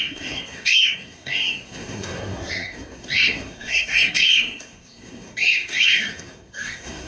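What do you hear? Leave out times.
A flock of cockatiels calling.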